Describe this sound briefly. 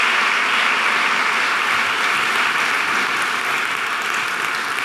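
Audience applauding steadily.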